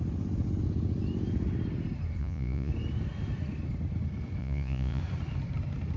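Deep, steady rumble of car engines moving at low speed, easing slightly about one and a half seconds in. A high tone that rises and falls repeats about every second and a half.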